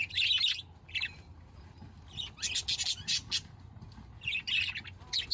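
A flock of budgerigars chirping and chattering in irregular bursts of short, high calls.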